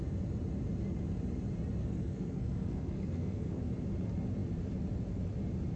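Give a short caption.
Boeing 767-300ER's turbofan engines at takeoff power, heard from a cabin window seat by the wing: a loud, steady engine roar with a high whine that has just finished rising as the engines spool up.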